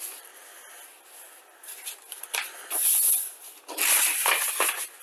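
Paper rustling and sliding as a large printed instruction sheet is shifted and pressed flat by hand on the table, in two short bursts about three and four seconds in, with only faint handling ticks before them.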